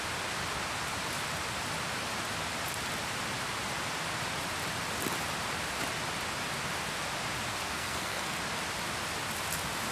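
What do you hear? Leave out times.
A steady, even outdoor hiss, with a few short snaps and rustles of dry branches and brush being gathered and dragged, mostly in the last part.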